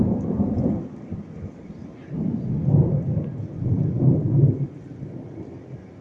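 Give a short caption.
Thunder.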